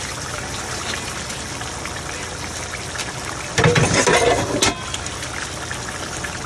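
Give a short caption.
Thick chicken curry simmering in a nonstick pan.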